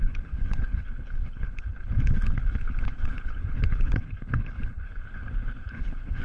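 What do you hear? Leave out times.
Mountain bike riding fast down a dirt forest singletrack, heard close up: wind buffeting the microphone and a constant rumble.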